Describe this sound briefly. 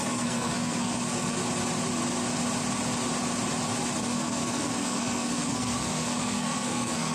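Steady machine hum with one constant low tone, unchanging throughout.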